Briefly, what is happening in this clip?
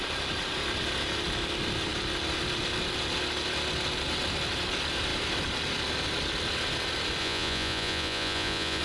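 Honda Super Cub C50's small four-stroke single-cylinder engine running steadily while the bike cruises along a road, its note holding nearly level.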